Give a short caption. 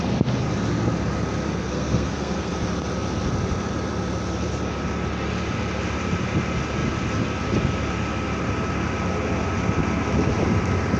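Motorcycle engine running steadily while riding, with rushing wind and buffeting on the microphone.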